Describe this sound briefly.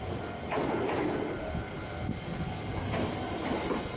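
Shizuoka Railway A3000-series electric train pulling into a station and braking to a stop.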